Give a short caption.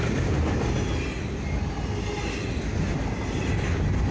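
A freight train's intermodal container and trailer cars rolling past at close range, the wheels clicking steadily over the rail joints.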